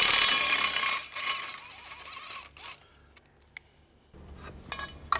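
Compact cordless impact driver running a bolt out of a wooden aircraft propeller's hub, with a fast mechanical rattle for about two seconds before it trails off. Near the end, a few light clicks as the freed hub and propeller are handled.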